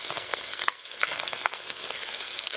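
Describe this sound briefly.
Chopped onions sizzling in hot oil in an enamelled Dutch oven, with a wooden spoon scraping and knocking against the pot in short clicks as they are stirred.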